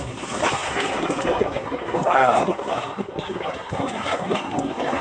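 Boiling sulfur mud pot: hot grey mud churning and bubbling continuously, with many irregular quick pops and gurgles as gas breaks through the surface.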